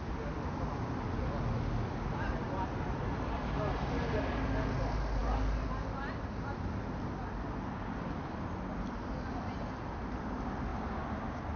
Soundscapes > Urban
Busy Night City Main Road - London
Slightly busy main road ambience, recorded in London at night. Includes cars passing by, bicycles passing by, distant horns, passing voices, slight footsteps and various clicking sounds.
ambience, traffic, night, field-recording, city, people, london, noise, busy, street